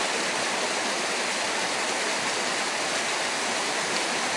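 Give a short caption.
Steady rushing of flowing water, unchanging throughout.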